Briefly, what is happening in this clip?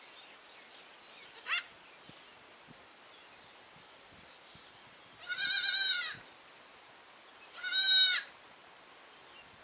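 Goat kid bleating.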